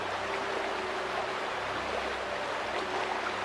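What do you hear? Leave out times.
Shallow, fast-flowing river running over a stony bed: a steady, even rush of water.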